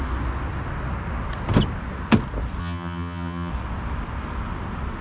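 Driver's door of a 2022 Audi e-tron GT being opened: two short clicks about half a second apart, the second the sharper, as the handle is pulled and the latch releases, over a steady low background rumble.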